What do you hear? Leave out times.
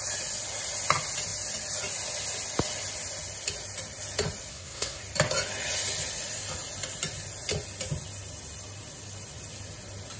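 Tomatoes, onion, ginger and garlic sizzling in butter in a pressure cooker, with the metal skimmer ladle scraping and knocking against the pot as it stirs.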